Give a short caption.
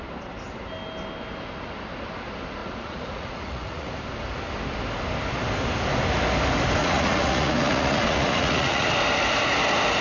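Freight train of limestone hopper wagons, hauled by an EF510 electric locomotive, running through without stopping.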